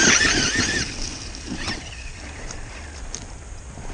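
Traxxas Stampede 2WD RC truck's 14-turn brushed electric motor whining as it accelerates away across grass. The whine is loudest at the start and fades within about a second as the truck drives off.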